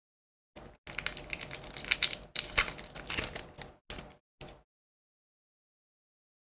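Foil wrapper of a Pokémon Evolving Skies booster pack crinkling and tearing open by hand: a run of quick crackles starting about half a second in and stopping a little past halfway.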